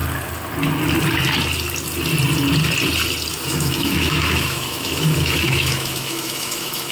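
T80SJBK1Z top-load washing machine's jet spray pouring a stream of water into the tub, fed by tap pressure alone with no pump. Under it the wash churns the clothes in low, uneven pulses that die down about five and a half seconds in.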